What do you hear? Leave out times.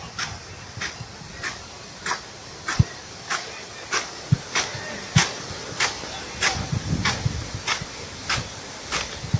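Irrigation impact sprinkler running.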